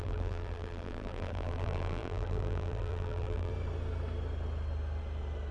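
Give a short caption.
Motorcycle engine running under way, its pitch rising and falling with the throttle, over a heavy low wind rumble on the microphone.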